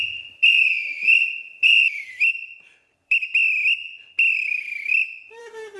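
A plastic sports whistle blown in about five high, warbling blasts, with a short pause about halfway. Near the end a lower, softer tone begins.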